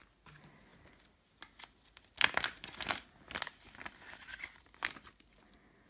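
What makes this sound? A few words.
plastic bag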